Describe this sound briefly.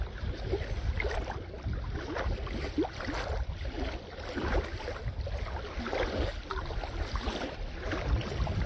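A magnet-fishing rope being pulled in hand over hand through gloved hands makes irregular rustling and scraping sounds, over a steady low rumble of wind on the microphone.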